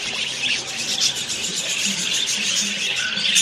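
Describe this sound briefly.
Birds chirping and calling.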